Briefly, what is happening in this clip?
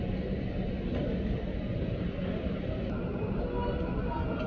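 Airport ambience.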